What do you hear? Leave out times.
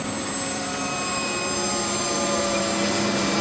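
Electric ducted fan of an RC model jet (a 90 mm FMS fan on a 6-cell battery) whining steadily in flight overhead. It sounds as a stack of steady tones whose pitch drifts slightly as the jet passes.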